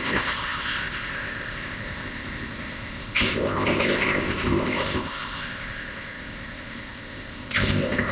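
Water pouring into a container in bursts of about two seconds, roughly four seconds apart.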